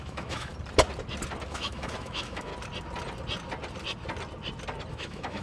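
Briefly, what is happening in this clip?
Antique hit-and-miss gas engines running together, a dense irregular clatter of clicks and knocks from their valve gear and firing strokes.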